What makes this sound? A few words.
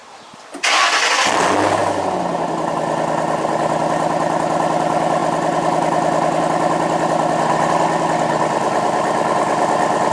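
car exhaust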